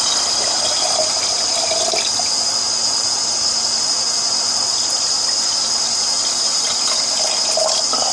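Used hydrochloric acid poured from a glass bottle into glass jars of processor pins, the liquid trickling and splashing onto the pins.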